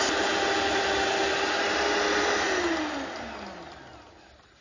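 Hand-mixer motor driving a homemade strip sander's belt at full speed with a steady whine, then winding down about two and a half seconds in, its pitch falling as it slows to a stop.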